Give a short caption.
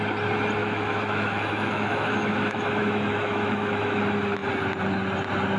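Caterpillar D6R XL crawler bulldozer's diesel engine running steadily at high revs.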